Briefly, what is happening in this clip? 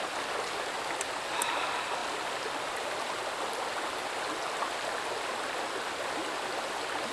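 Shallow river running over a stony bed: a steady rush of flowing water, with a few faint brief sounds over it.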